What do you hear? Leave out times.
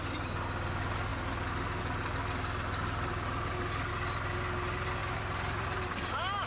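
Swaraj tractor's diesel engine running steadily with a constant low hum while it pulls a trailer loaded with straw.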